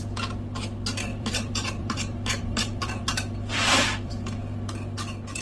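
Metal offset spatula scraping and tapping along raw pastry dough at the rim of a metal springform pan as the crust's top edge is trimmed down: a run of faint short scrapes, with one longer, louder scrape about four seconds in.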